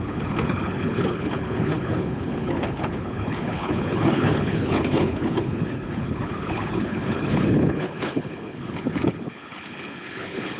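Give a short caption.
Train rolling past, its wheels clicking over the rail joints.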